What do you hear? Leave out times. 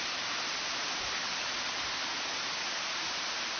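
Small rocky mountain stream flowing over stones and little cascades, a steady rush of water that barely changes.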